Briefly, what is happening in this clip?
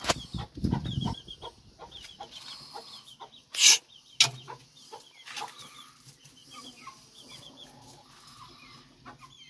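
Chickens clucking.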